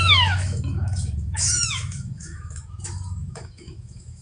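Newborn kittens mewing, two high-pitched cries that fall in pitch, the second about one and a half seconds after the first, as they scramble for a teat to suckle. A low steady rumble runs underneath and fades out about three and a half seconds in.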